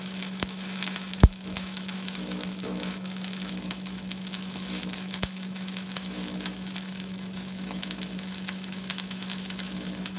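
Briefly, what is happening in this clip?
Stick (arc) welder running a bead on steel: a steady frying crackle and sizzle of the arc with a few sharp pops, over a steady low hum.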